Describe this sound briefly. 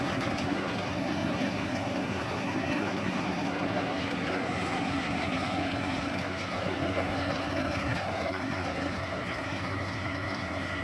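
Rice combine harvester running, its engine and harvesting machinery making a loud, steady drone with a low hum underneath.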